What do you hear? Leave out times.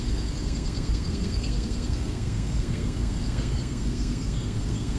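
Outdoor backyard ambience: a steady low rumble.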